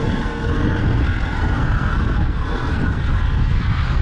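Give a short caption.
Cruise ship's anchor being dropped: the anchor chain running out in a loud, continuous rumbling and grinding.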